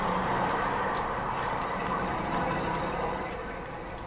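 Steady background street noise, a hum of traffic, easing off near the end.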